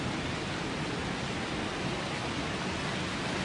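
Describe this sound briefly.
Steady rain falling in a storm: an even, unbroken hiss.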